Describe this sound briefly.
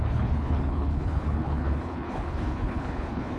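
Heavy diesel tow trucks running in road traffic.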